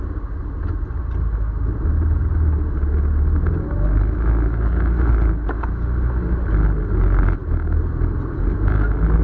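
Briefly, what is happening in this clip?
ATV engine running steadily at trail speed over a rough dirt trail, its level rising and falling gently with the throttle, with a few knocks and rattles from bumps.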